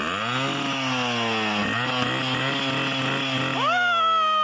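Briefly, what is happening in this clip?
Yamaha RX two-stroke single-cylinder motorcycle engine being revved hard while standing still.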